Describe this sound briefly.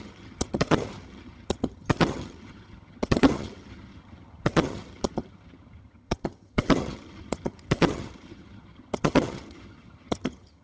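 A Zeus Fireworks Retribution compound, a 200-shot, 25 mm bore firework cake, firing shot after shot: sharp reports, each with a short fading tail. They come sometimes spaced and sometimes in fast runs.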